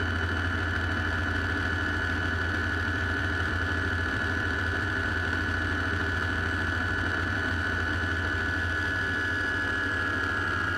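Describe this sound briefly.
Light turbine helicopter heard from inside the cockpit: a steady high turbine whine over a low drone from the engine and rotor as it comes in and sits running on the ground.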